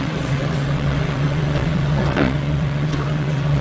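A steady low mechanical hum over a rumbling background, with one sharp click a little past halfway.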